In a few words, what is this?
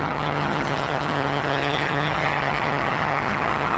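jet airliner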